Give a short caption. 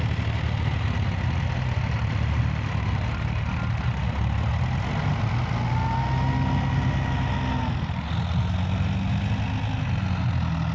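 Tractor diesel engines running steadily as the tractors drag rear leveling blades through loose sand.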